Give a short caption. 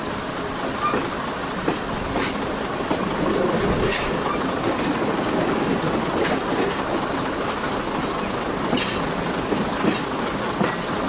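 Diesel multiple unit running along the line, heard from an open window.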